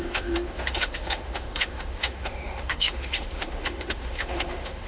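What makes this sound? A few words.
eating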